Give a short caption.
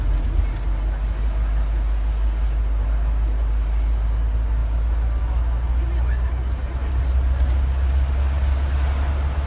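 London double-decker bus heard from inside its upper deck.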